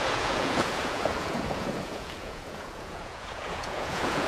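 Wind buffeting the microphone over the wash of sea waves: a rushing noise with a low rumble that rises and falls.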